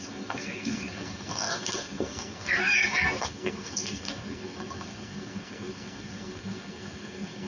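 A house cat meowing in short, high, wavering calls, a brief one about one and a half seconds in and the loudest a second later, over a quiet room.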